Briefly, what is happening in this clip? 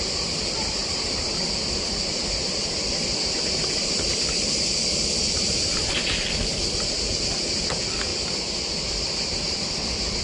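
Steady high-pitched chorus of summer insects.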